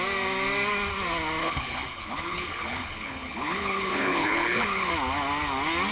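Dirt bike engine revving up and easing off again and again as the bike rides a wooded trail, its pitch rising and falling several times.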